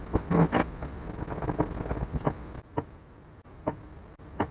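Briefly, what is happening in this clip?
Sharp wooden clicks and knocks from clamping a glued-up end-grain cutting board in pipe clamps.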